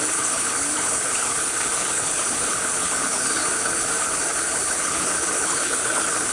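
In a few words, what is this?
insects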